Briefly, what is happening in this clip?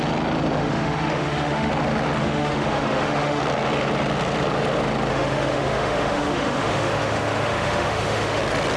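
Agusta A109S helicopter flying low with its rotor running steadily, powered by twin Pratt & Whitney PW207C turboshaft engines. The rotor noise is continuous and loud, with a low hum that shifts in pitch a few times and a thin high turbine whine above it.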